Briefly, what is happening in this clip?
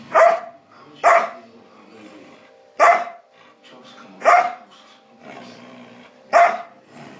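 A Samoyed barking.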